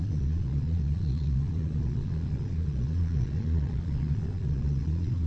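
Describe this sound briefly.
Steady low hum of a running ceiling fan.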